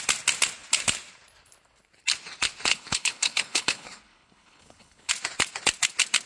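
Dissident Arms KP9, a 9mm AK-pattern carbine, fired in three quick strings of shots, several shots a second, with pauses of about a second between strings.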